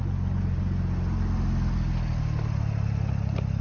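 Porsche 911 Turbo's twin-turbo flat-six running at low revs as the car pulls away slowly; a steady low exhaust note that grows a little louder and pulses slightly near the end.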